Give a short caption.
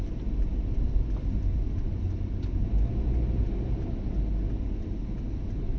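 Steady low rumble of a car's engine and tyres on the road, heard from inside the cabin while driving.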